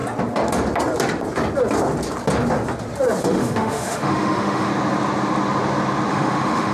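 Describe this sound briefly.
Commotion of a police raid.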